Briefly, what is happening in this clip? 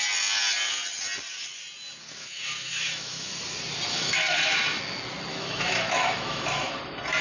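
Electric angle grinder cutting through thin light-gauge steel channel with a harsh, hissing grinding noise, in several passes with short pauses between them.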